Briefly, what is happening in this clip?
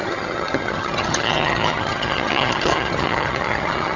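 Dashcam traffic audio.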